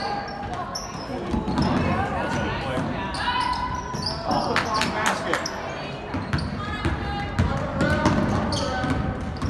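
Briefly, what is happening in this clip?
Basketballs bouncing on a hardwood gym floor amid indistinct chatter of many voices, echoing in a large gymnasium.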